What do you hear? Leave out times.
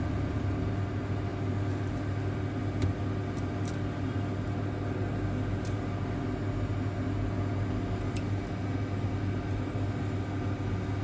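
Steady hum of a phone screen-separator machine, with a few short sharp clicks scattered through it as a cutting wire is worked under a cracked Samsung Galaxy S9 front glass.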